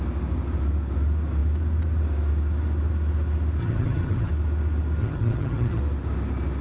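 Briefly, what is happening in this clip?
Heavy tracked armoured vehicle's diesel engine running steadily, a strong low drone with a thin high whine above it that steps up in pitch a few times.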